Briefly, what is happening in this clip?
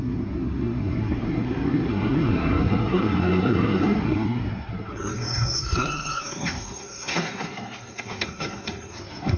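Automated side-loader garbage truck at work. Its engine revs up and drops as it pulls up. The hydraulic arm knocks and clanks as it lifts and empties a wheeled trash cart.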